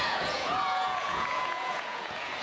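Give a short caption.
Basketball bouncing on a hardwood gym floor.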